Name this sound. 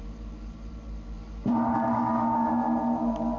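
gong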